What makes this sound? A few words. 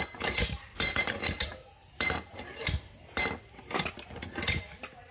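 metal clinking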